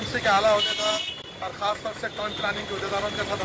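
A man speaking over street traffic noise, with a short, high, steady tone about a second in.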